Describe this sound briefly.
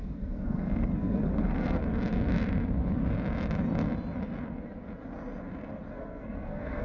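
Jet noise from a twin-engine fighter jet flying a display overhead.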